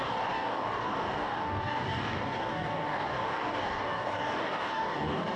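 Ice rink ambience: a steady mechanical hum and hiss with a constant high tone, no voices.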